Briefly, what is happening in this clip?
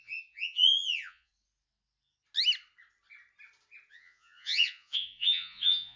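Cockatiels whistling: series of short whistled notes and whistled phrases that rise and fall in pitch, broken by stretches of fast chattering warble. The sound stops and starts abruptly several times, with short silent gaps between bursts.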